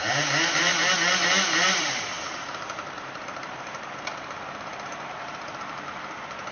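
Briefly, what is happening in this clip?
Two-stroke chainsaw idling, revved hard in three short bursts.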